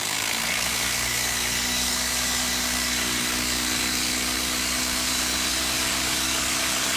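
Bosch brushless impact driver hammering steadily under load as it drives a long Spax screw into a log round. It starts a moment in and keeps an even, unbroken pitch and level.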